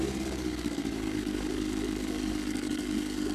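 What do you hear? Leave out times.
Old Evinrude 7.5 hp two-stroke outboard motor running steadily in a test barrel. It runs gravity-fed instead of through its fuel pump.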